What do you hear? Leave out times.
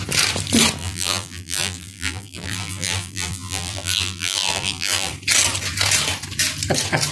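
Small dogs chewing crisp pork crackling: many irregular crunches.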